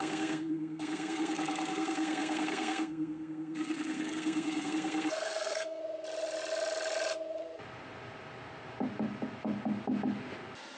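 Wood lathe running while a turning tool works the spinning slash pine, a steady motor hum under a rasping scratch that breaks off briefly a few times. About five seconds in the hum jumps higher in pitch, then stops, and several sharp knocks follow, with a louder click at the end.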